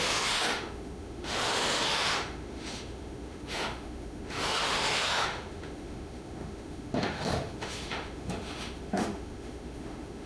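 A freshly sharpened carbon steel Sabatier kitchen knife slicing down through a hanging sheet of paper in three hissing strokes of about a second each, a test of the new edge. A few light clicks and paper rustles follow in the second half.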